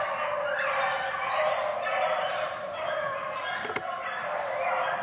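A pack of beagles baying together in full cry on a rabbit's trail, many overlapping voices going without a break.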